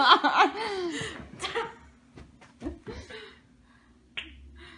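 Laughter, then a string of sharp clicks and pops as a man acts out popping his finger joints without really cracking them.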